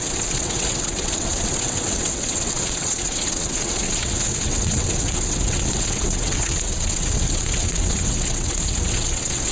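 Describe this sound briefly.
Heavy monsoon rain pouring steadily, splashing on pool water and paving.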